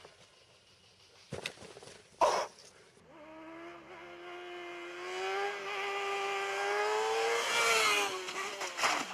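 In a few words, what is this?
go-kart engine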